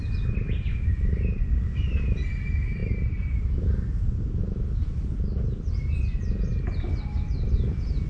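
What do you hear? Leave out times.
Domestic cat purring close up while being stroked: a low, continuous rumble that pulses in a slow, even rhythm with its breathing.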